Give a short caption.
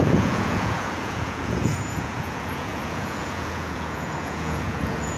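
Road traffic on a busy multi-lane avenue.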